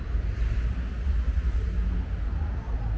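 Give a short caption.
City street traffic: cars running and passing, their engines rising and falling over a steady low rumble.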